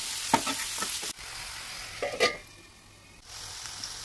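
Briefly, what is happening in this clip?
A few scattered knocks and clicks.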